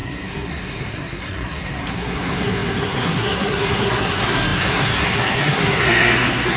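Carrier split-system air handler running with its belt-driven blower turning, a steady machine hum that grows louder about two and a half seconds in. The unit is back in service on a newly replaced drive belt.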